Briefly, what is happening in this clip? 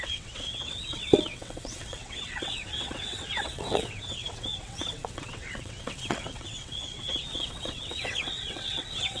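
A long blade chopping leafy greens on a wooden chopping stump: a rapid, steady run of knocks over a steady high-pitched buzz.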